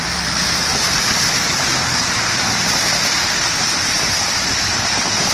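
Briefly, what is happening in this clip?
Steady hiss of car tyres on a wet, slushy road, swelling and easing gently as cars pass.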